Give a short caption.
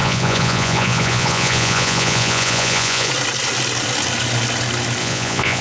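Washing machine running: water sloshing and trickling in the drum over a steady low hum.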